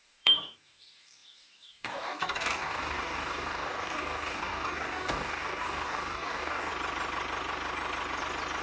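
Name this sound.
toy motor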